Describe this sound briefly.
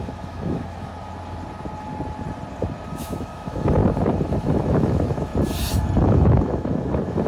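A Class 66 diesel-electric locomotive's two-stroke EMD V12 engine running as it moves slowly past, with gusts of wind buffeting the microphone. Late on come two short high hisses.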